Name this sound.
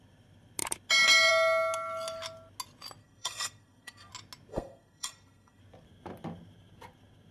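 cooking pot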